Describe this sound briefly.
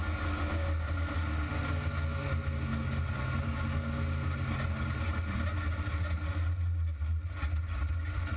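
Kart cross buggy's engine heard from its onboard camera while racing, running loudly and revving up and down, easing off briefly several times.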